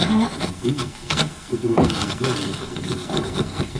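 A blade scraping and cutting into a small soft stone practice block in short strokes, scoring the first outline line, with a sharper click about two seconds in.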